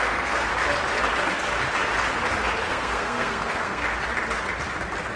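Audience applauding steadily, gradually fading.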